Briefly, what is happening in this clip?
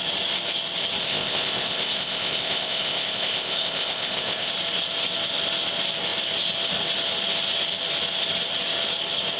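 Vacuum cleaner running loud and steady, its hose nozzle held against a laptop's cooling vent to suck dust out of the heatsink: a constant rush of air with a faint steady whine.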